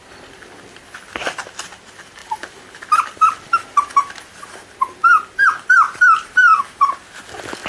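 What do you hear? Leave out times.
Puppies play-fighting and yipping, in quick runs of short, high-pitched yelps and squeals.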